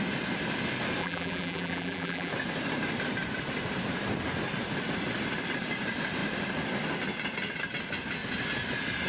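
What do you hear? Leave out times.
Freight train rolling past, its wagons clattering over the rail joints.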